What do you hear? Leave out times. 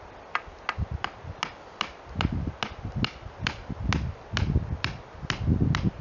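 A hatchet used as a mallet, driving a wooden peg into the ground.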